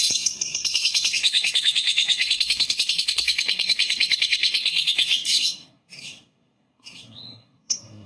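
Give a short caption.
Lovebird 'ngekek': a long, rapid, high-pitched chattering trill.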